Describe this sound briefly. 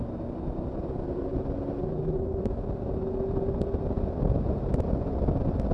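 Kia Sportage QL's engine heard from inside the cabin at racing pace: running hard at high revs.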